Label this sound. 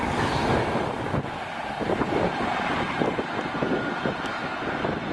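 passenger train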